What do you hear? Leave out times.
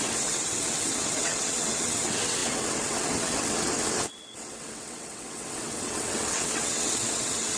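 Automated drip-chamber assembly machine running in cycles.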